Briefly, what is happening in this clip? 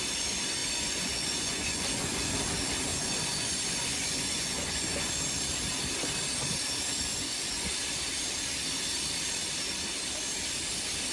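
Railway carriage wheels running steadily along the track as the train takes a curve, with high, steady squealing from the wheels throughout.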